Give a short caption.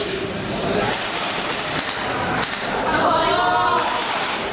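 Voices of a group of people talking in a large, echoing hall.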